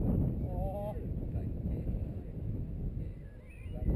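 Wind buffeting the microphone as a steady low rumble, with a short wavering call about a second in and a few brief high chirps near the end.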